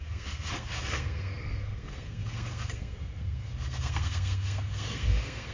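A domestic cat purring in a low, steady rumble while being stroked, with soft rubbing and rustling of fur and cloth under the hand now and then.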